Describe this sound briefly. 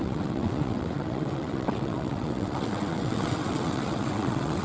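Rough sea surf and wind buffeting the microphone in a steady rush.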